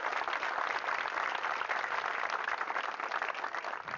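Audience applauding: a dense, steady round of clapping that starts to fade near the end.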